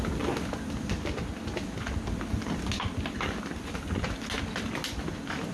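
American bully puppies' claws scrabbling and clicking on the hard plastic floor of a kiddie pool as they scuffle, making irregular clicks and scrapes over a constant low rumble.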